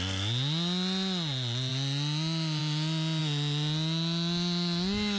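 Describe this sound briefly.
Chainsaw bucking a tree stem into firewood.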